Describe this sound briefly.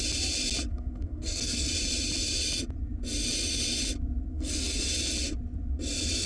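Barn owl nestlings' begging calls.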